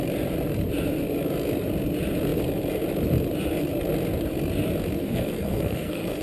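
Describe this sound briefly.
Mountain bike rolling along a dirt track: a steady rolling noise with frequent small knocks and rattles as the bike goes over the bumps.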